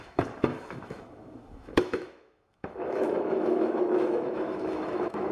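Plastic mechanic's creeper knocking and clattering a few times as it is handled, then its casters rolling across a concrete floor in a steady rumble that eases off near the end as it slows.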